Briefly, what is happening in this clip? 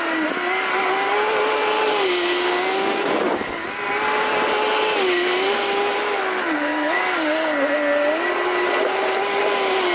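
Bobcat T650 compact track loader's diesel engine running as the machine drives and works its bucket, the engine note stepping up and down several times with changing throttle and load.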